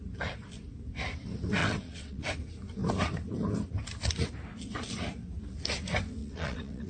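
Two dogs play-wrestling, heard faintly: short scuffling and dog breathing noises, a few each second.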